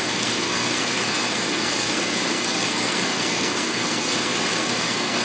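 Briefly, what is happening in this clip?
A steady mechanical hum, an even drone with hiss that does not change.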